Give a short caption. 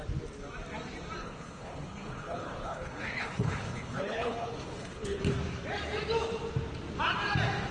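Players' distant shouts and calls across a football pitch, with several sharp thuds of the ball being kicked.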